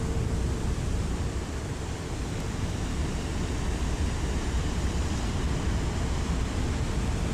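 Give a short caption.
A ferry under way at sea: a steady rush of wind and sea over a low rumble from the ship, with a faint steady hum.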